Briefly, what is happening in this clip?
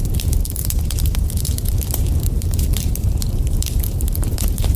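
Campfire crackling: irregular sharp pops and snaps over a steady low rumble of burning wood.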